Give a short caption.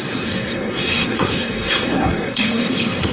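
A spoon stirring grated carrots with sugar, milk and cream in a non-stick frying pan: soft wet scraping with scattered clicks of the spoon against the pan.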